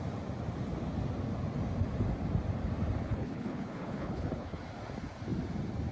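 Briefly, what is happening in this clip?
Sea surf breaking and washing over a rocky shore as a steady rushing wash, with wind rumbling on the microphone.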